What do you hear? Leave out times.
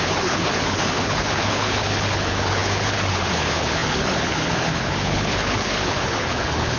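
Water rushing and splashing against a 4x4 as it wades through a long flooded track, a loud steady wash. The vehicle's engine runs low underneath, its pitch shifting up and down now and then.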